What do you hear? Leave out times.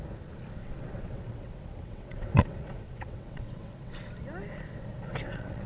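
Steady low rumble of wind on the microphone.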